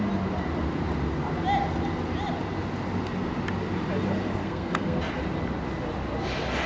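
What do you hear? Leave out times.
Distant shouts of footballers calling out on the pitch over a steady low rumble.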